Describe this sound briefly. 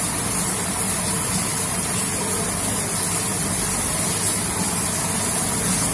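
Steady low hum with a constant hiss over it: unchanging background room noise.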